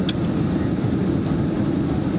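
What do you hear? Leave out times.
Steady low cabin noise inside a Boeing 767-300ER airliner on descent: engine and airflow noise heard from a window seat over the wing, unchanging throughout.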